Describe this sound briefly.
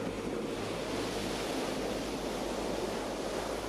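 Surf breaking and washing up a pebble beach.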